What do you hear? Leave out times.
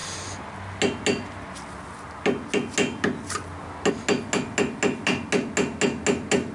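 A hammer tapping a flat-blade screwdriver against a truck's front-hub bearing dust cap to work the cap loose from the hub.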